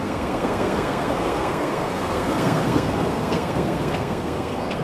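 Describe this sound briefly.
Steady wash of sea surf, with a scattering of short, high bird calls.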